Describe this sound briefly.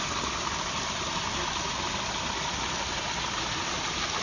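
Steady rushing of flowing water, an even hiss with no breaks.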